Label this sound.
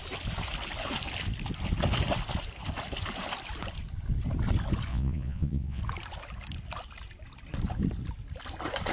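water splash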